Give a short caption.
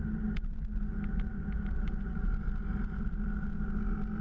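Motorcycle engine running steadily at road speed under a rush of wind and road noise.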